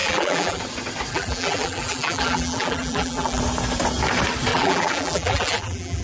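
A belt of linked machine-gun cartridges clinking and rattling as it is handled and fed into an ammunition box: irregular metallic clatters and clicks, loudest about half a second in and again about four and a half seconds in.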